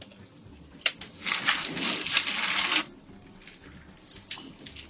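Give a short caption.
Food being prepared in glass bowls: two bursts of mixing and crumb rustling, with light clinks against the glass.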